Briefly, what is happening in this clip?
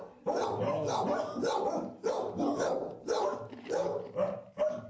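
Dogs barking over and over in shelter kennels, an almost unbroken din with only brief gaps.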